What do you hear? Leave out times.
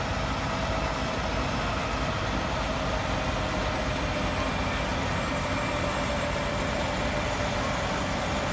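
Heavy semi-truck's diesel engine running steadily as it slowly hauls an oversize load past, a constant hum with no sudden changes.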